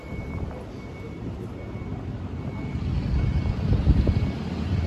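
Low rumble of passing city traffic that swells about three to four seconds in, with a faint high beep repeating steadily underneath.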